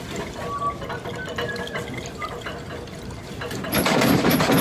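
Liquid swirling in a glass Erlenmeyer flask during a titration, mostly faint, then a loud burst of sloshing with small sharp clinks about four seconds in.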